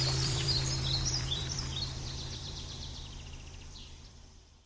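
Small birds chirping with short falling calls over a low steady hum, the whole sound fading steadily away to silence near the end.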